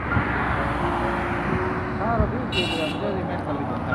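Steady road and traffic noise, with faint voices and a brief high-pitched tone a little before three seconds in.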